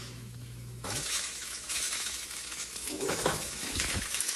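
Food frying, a steady sizzle that starts up about half a second in.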